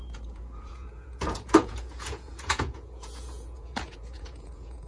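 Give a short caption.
Stainless-steel refrigerator door pulled open.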